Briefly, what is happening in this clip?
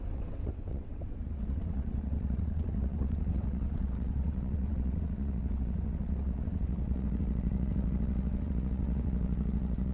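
Motorcycle engine running under way.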